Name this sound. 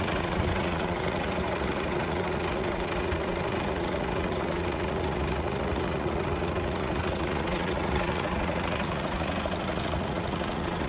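truck engine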